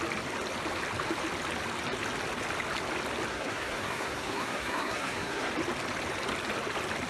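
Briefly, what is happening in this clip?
Shallow rocky mountain stream running over stones.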